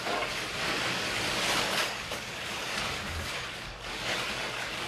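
Thick plastic wrapping on a rolled-up boxed mattress crinkling and rustling as the mattress is unrolled, a continuous rustle that swells and eases several times.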